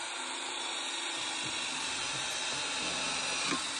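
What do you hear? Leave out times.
Cordless drill running under load, boring a bolt hole into the lumber frame at a steel post bracket.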